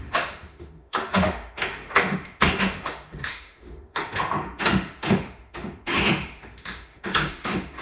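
Irregular sharp knocks and clicks, about two or three a second, from work on an upper kitchen cabinet door and its hinge as a binding door is adjusted.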